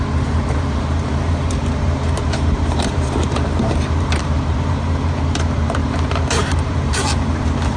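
Hand-handling noises of a camera wire being zip-tied to a fog-light wiring harness: a few scattered clicks and rattles of plastic and cable. They come over a steady low hum.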